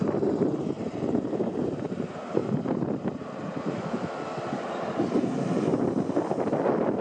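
Diesel engine of a GWR class 43 High Speed Train power car running with a steady rumble as the train moves slowly along the platform.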